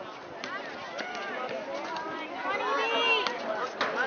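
High-pitched voices shouting and calling out, several overlapping, with the loudest call about three seconds in. A few faint sharp knocks are heard among them.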